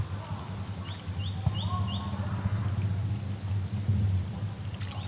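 Pondside ambience with small birds calling: short high chirps in quick runs of three, and four quick rising notes about half a second in, over a steady low hum.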